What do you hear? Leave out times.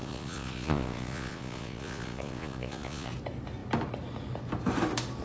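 Scattered light clicks and knocks from a cardboard Pringles can being handled at the table, over a low steady hum.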